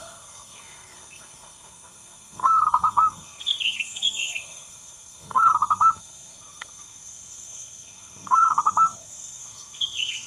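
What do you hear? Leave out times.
Zebra dove (perkutut) cooing.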